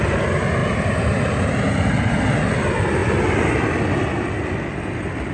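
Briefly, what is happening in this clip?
Hose-fed gas torch burner running at full flame with a loud, steady rushing hiss, its tone wavering up and down as the flame is swept over a small game carcass to singe off the fur.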